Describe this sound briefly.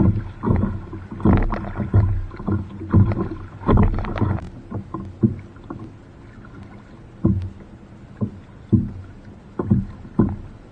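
Kayak being paddled through light chop.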